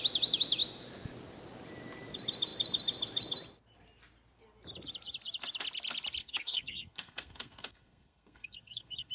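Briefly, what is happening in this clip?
Songbirds chirping: quick runs of repeated high trilled notes in several separate bursts.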